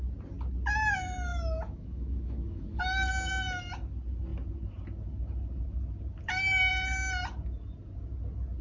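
A kitten meowing three times, each high meow about a second long, the first falling in pitch, over a steady low hum.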